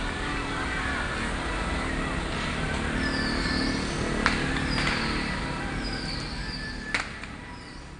Xining S. Rd., Wanhua Dist., Taipei City - The side of the road
The side of the road, Traffic Noise, Pedestrian, Binaural recordings, Sony PCM D50 + Soundman OKM II, ( Sound and Taiwan - Taiwan SoundMap project / SoundMap20121115-12 )
Taipei City, Taiwan, 15 November 2012